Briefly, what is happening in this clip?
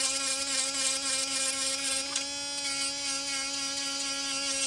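A few sharp clicks.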